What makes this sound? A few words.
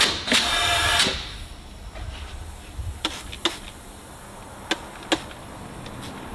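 air hiss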